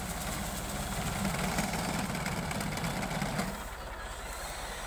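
Massey Ferguson 260 tractor's three-cylinder diesel engine running steadily while working a front-mounted wheat reaper. The sound shifts and drops slightly a little under four seconds in.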